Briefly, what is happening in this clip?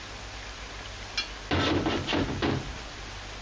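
A metal spoon stirring and scraping in a stainless steel frying pan of chanterelles in cream.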